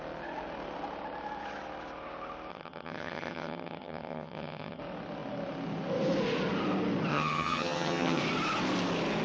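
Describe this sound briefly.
1968 Dodge Charger's V8 accelerating hard, its pitch rising through the gears.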